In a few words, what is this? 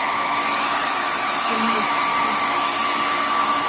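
hair dryer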